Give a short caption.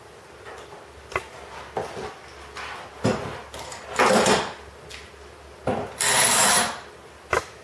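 Small bar clamps being fitted and tightened on a glued-up oak disc: several short scraping, rattling bursts as the clamp jaws slide and grip, with a few sharp clicks between them.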